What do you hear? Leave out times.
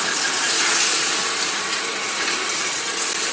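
Tractor and CLAAS large square baler running steadily in a hay field, a continuous engine and machinery noise.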